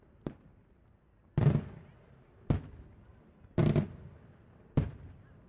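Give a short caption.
Daytime fireworks.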